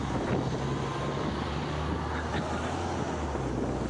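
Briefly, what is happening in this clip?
Wind buffeting the action camera's microphone as a Cannondale Trail 7 mountain bike rolls along, with a steady low rumble underneath and a few faint knocks.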